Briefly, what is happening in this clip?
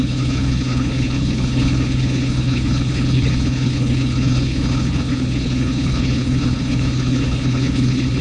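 Cessna 210's six-cylinder piston engine and propeller running steadily in flight, heard from inside the cabin as a constant, unchanging low hum.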